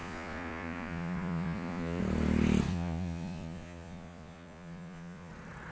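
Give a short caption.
Road traffic with a steady engine hum.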